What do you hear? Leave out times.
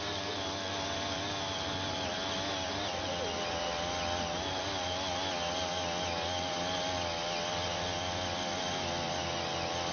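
Small air-cooled two-stroke mini tiller engine running steadily under load as its tines churn soil that is frozen below the surface, the pitch wavering slightly.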